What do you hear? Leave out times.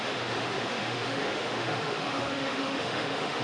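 Hydraulic oil press running: a steady, dense machine noise with a low hum.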